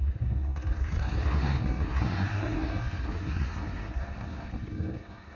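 Diesel tractor engine running close by with a steady low rumble; about two seconds in it gets louder and its pitch rises and then falls, as in a brief rev.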